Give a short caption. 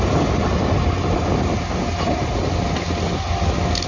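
Rear-loader garbage truck's hydraulic compactor crushing branches and palm fronds in the hopper, with wood cracking and snapping every so often over the steady drone of the truck and skid-steer loader engines.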